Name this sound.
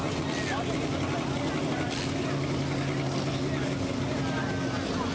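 race car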